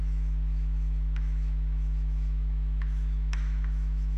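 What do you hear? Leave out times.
Chalk writing on a blackboard: faint scratching strokes and a few sharp taps of the chalk, over a steady low electrical hum.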